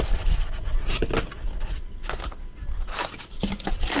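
Cardboard box lid being worked loose and lifted off by hand: a series of short scrapes and rustles of cardboard rubbing on cardboard, about one a second.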